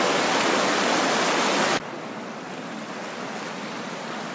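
Mountain river rushing over rocks in shallow rapids, a steady hiss of flowing water. About two seconds in it drops suddenly to a quieter, softer flow.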